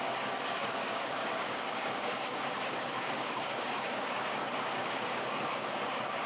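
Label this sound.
machinery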